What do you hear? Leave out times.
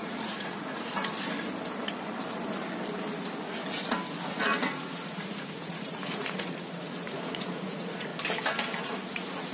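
Mathri dough pieces deep-frying in hot oil in an iron kadai: a steady sizzle and bubbling. Now and then a wire-mesh skimmer scrapes and clinks against the pan as the pieces are stirred.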